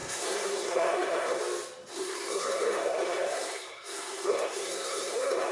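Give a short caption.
A coal-fired steam locomotive's whistle blown three long blasts, a chord of several tones over a hiss of steam, heard from the passenger cars of the train it pulls.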